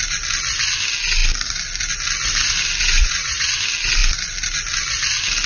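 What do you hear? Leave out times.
A thin stick scratching through fine sand: a steady, grainy, mostly high-pitched hiss with a faint low rumble underneath.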